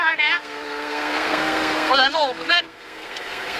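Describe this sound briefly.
Rally car engine heard from inside the cabin while driving hard on a snowy stage. The revs climb slowly in long pulls and drop off sharply a few times, over a steady hiss of tyre and road noise.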